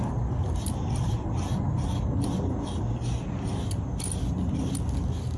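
Short, irregular scratchy strokes of a grooming tool working through a dog's coat, with the metal tag on her collar jingling lightly as she is brushed.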